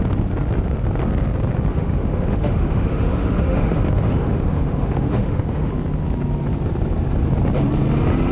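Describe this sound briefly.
Cobra race car's engine at racing speed, heard from the open cockpit over wind rush on the microphone.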